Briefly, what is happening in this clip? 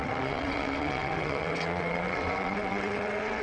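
Competition car's engine heard from inside the cabin, driven hard through a slalom: its pitch climbs, holds and drops in steps several times as the driver accelerates, lifts and changes gear between the cones.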